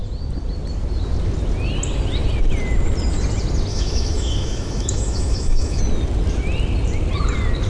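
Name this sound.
alarm clock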